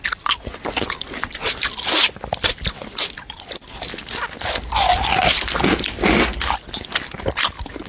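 A man eating rice by hand and chewing noisily with his mouth open: many short, irregular smacking and crunching sounds, with a longer, louder stretch about four and a half seconds in.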